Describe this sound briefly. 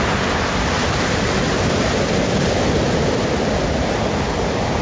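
Steady rushing noise that swells and ebbs slowly.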